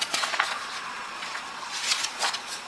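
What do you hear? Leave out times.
Scattered light clicks and taps of computer keys over the faint hiss of an open microphone, coming irregularly and in small clusters.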